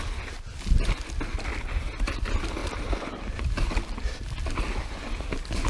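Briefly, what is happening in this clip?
Mountain bike ridden over rough, rocky dirt and snow, heard from a handlebar-mounted camera: a heavy wind rumble on the microphone, tyre noise and frequent knocks and rattles of the bike over rocks.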